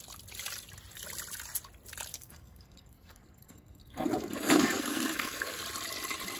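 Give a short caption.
Two toilet flushes, each sweeping a cloth towel out of the bowl.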